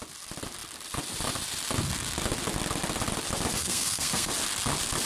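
Aerial fireworks bursting overhead: a dense, rapid crackle of many overlapping pops and bangs that grows louder over the first few seconds.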